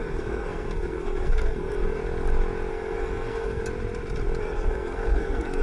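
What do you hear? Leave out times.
Small 50cc four-stroke pee-wee dirt bike engine running under throttle, its pitch wavering up and down as the rider works the throttle. Low wind rumble on the microphone and a few sharp knocks come in as the bike goes over the bumpy track.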